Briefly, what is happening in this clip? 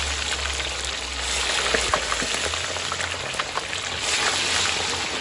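Chicken wings deep-frying in a large stainless-steel stockpot of hot oil: a steady crackling sizzle that swells louder at times as more wings go in.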